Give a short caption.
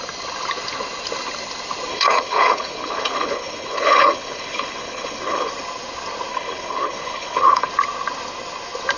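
Water heard with the camera held just under the surface.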